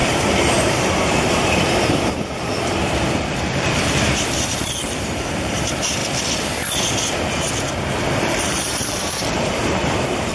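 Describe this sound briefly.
Loaded iron-ore hopper wagons rolling past close by.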